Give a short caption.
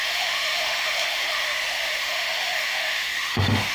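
Ground pork sizzling in a nonstick wok with soy and oyster sauce freshly added, a steady frying hiss.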